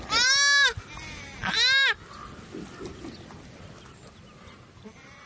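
Goat bleating: two loud bleats about a second apart, each rising then falling in pitch, then a fainter bleat near the end.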